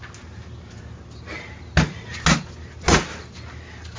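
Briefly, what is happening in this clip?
Strikes landing on a long heavy bag: sharp smacks in irregular combinations of one to four hits, with short pauses between combinations.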